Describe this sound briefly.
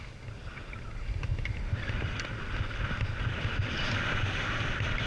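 Wind buffeting a GoPro action camera's microphone on a fast ski-slope descent, over the hiss and scrape of sliding on packed snow.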